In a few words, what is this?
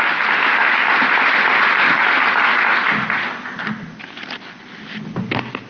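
applause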